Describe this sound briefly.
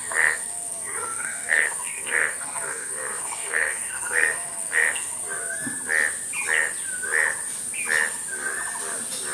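Several songbirds chirping and singing in a busy chorus.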